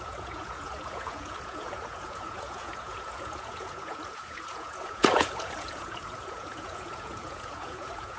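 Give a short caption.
Shallow creek trickling steadily over stones.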